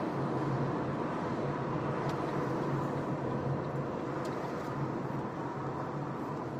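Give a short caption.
A car driving through town, heard from inside the cabin.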